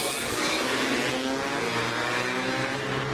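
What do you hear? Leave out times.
A pack of classic racing motorcycles passing at speed, several engines revving at once, their pitches rising and falling over one another.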